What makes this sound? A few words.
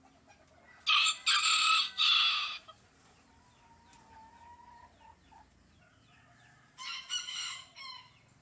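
rooster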